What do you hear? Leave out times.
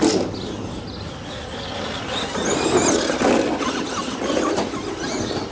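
Tamiya electric RC cars running on a dirt track: electric motors whining as they speed up and slow down, with tyres scrabbling over dirt and grit.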